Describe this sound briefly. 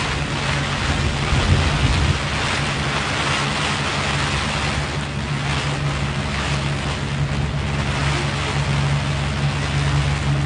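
Heavy rain falling on a clear plastic umbrella overhead: a dense, steady hiss that swells briefly several times, over a low steady rumble.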